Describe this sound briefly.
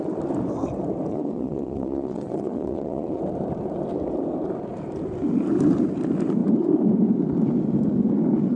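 Skateboard wheels rolling fast on asphalt as the board is ridden lying down (a 'coffin') down a steep hill: a loud, continuous rumble with wind on the microphone.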